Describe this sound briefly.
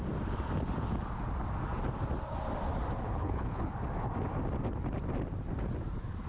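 Strong wind buffeting the microphone over the road noise of a motorhome driving at highway speed.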